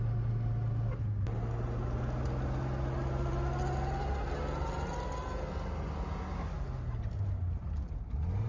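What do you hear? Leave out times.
1937 Oldsmobile F37's straight-six engine running as the car drives, heard from inside the cab.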